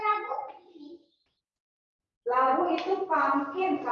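Children's voices talking over a video call, dropping to dead silence for about a second in the middle before talk resumes.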